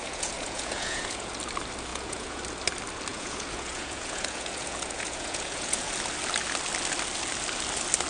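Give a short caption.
Rain falling on a pond's surface.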